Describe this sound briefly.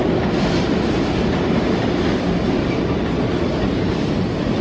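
New York City subway train running alongside the platform: a loud, steady noise of steel wheels on the rails, with a few faint clicks.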